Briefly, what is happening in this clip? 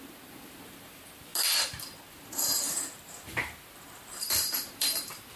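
A kitten playing with a ribbon wand toy: a handful of short, sudden handling sounds.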